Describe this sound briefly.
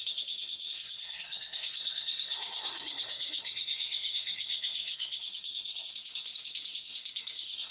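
Caged lovebirds chattering in a rapid, unbroken stream of high chirps.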